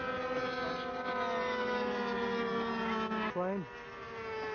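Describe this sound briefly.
Radio-control model airplane's small glow engine running in flight, a steady high drone whose pitch slides gradually down and jumps back up a few times as the plane flies its passes.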